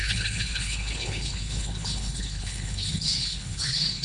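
Birds chirping in short calls, a cluster near the start and another late on, over a steady low rumble.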